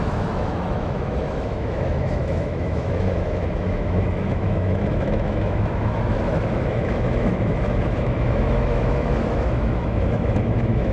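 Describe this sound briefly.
Steady vehicle and traffic noise: a continuous rumble with road hiss that holds at an even level throughout.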